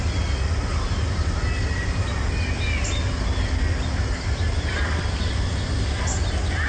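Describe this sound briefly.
Outdoor ambience of songbirds chirping and calling here and there.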